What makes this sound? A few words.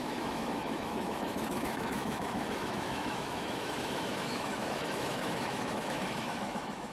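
passing train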